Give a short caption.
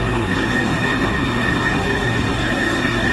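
Overhead bridge crane travelling with a steel coil of about 20 tons on its hook: a steady high-pitched whine from its drive over a lower hum and rumble.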